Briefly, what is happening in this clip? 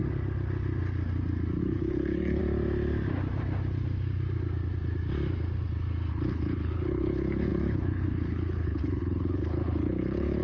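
Dirt bike engine running hard, its revs rising and falling again and again with the throttle.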